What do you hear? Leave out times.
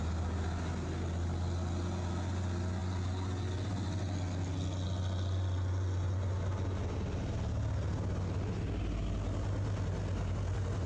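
Mitsubishi Fuso truck's 220 PS diesel engine labouring as it hauls a heavy load uphill in a low gear, a steady deep engine note.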